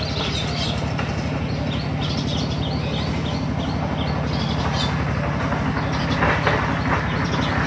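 Many short, high chirps of small birds, scattered and quick, over a steady low hum with a fast, even flutter.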